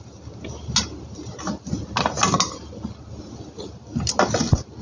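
Dry multani mitti (Fuller's earth clay) being snapped and crumbled by hand close to the microphone: a sharp crack about a second in, then two spells of crunchy crackling, one around the middle and one near the end, which closes with a loud knock.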